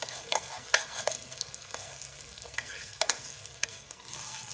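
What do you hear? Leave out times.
Fish, tomatoes and onions sizzling in a hot aluminium pot as groundnut (peanut) paste is poured in and stirred with a wooden spoon. The spoon knocks sharply against the pot a few times.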